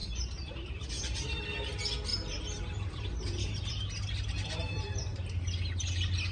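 Many cage birds chirping busily in short high notes, over a steady low hum.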